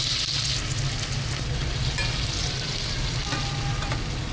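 Sliced bitter gourd sizzling in hot oil in a metal karahi while a slotted metal spatula stirs it, with light scrapes and clicks against the pan. The sizzle is loudest for the first second, then settles to a steady lower hiss.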